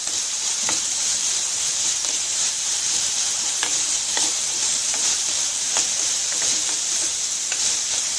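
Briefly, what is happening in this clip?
Chopped onion, capsicum and carrot sizzling in hot oil in a non-stick kadai, stirred with a plastic spatula that scrapes and taps the pan at irregular moments over a steady sizzle.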